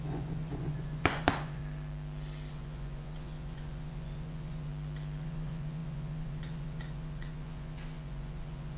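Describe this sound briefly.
Loud, steady electrical hum with several stacked tones, typical of mains hum on the recording.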